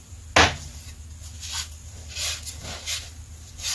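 Blue paper shop towel rustling and crinkling in the hands in several short bouts while wiping engine parts, with one sharp click about half a second in.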